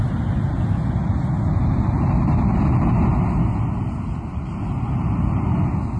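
Recorded ocean surf: a wave surges up to a peak about two and a half seconds in, a smaller one follows, and it falls away near the end.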